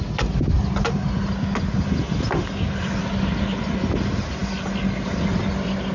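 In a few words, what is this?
vehicle engine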